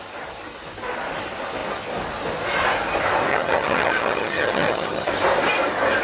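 1915 Baldwin 0-6-2T narrow-gauge steam tank locomotive approaching and growing steadily louder, its running noise, steam hiss and wheel clatter on the rails building as it nears, with a thin squeal from the wheels near the end.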